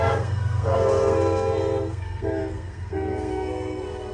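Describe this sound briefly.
A CSX freight train's diesel locomotive air horn sounding a chord in a series of blasts: a long one.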